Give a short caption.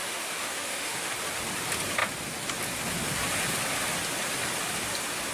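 Strong thunderstorm wind with rain.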